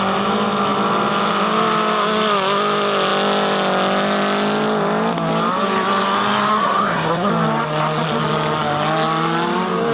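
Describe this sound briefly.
Several wreck-race cars' engines running hard around a dirt track, their pitches rising and falling and overlapping as the drivers rev, lift and accelerate.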